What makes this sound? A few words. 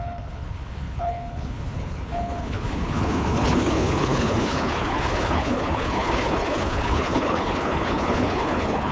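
train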